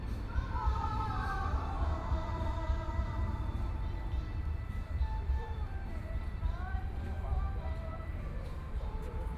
Community recreation center, Several women chatting and singing, Traffic Sound
Please turn up the volume a little
Binaural recordings, Sony PCM D100 + Soundman OKM II
Zhongshan District, Taipei City, Taiwan